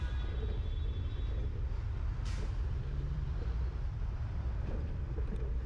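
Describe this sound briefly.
Gridlocked city traffic: a steady low rumble of engines and road noise.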